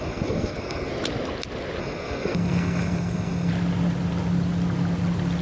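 Two sharp clicks as a GoPro camera and its battery pack are handled. Then a steady low hum sets in abruptly about halfway through, with wind and water noise.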